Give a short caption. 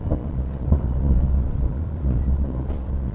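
Distant fireworks shells bursting: dull booms over a continuous low rumble.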